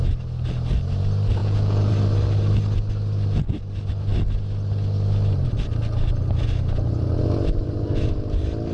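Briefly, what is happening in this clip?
Off-road buggy engine running under way, its pitch stepping up and down several times as the throttle changes, with frequent knocks and rattles throughout.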